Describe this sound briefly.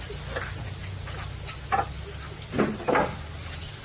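Steady high-pitched insect chirring throughout, with scattered knocks and clatters from objects being handled.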